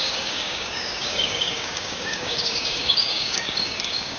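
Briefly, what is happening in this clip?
Outdoor country ambience: birds chirping now and then over a steady hiss, with a few faint clicks.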